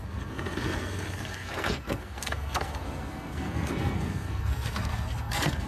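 Small clicks and knocks of plastic figures and diorama pieces and a cardboard box being handled on a plastic table, the sharpest knock near the end, over a steady low rumble.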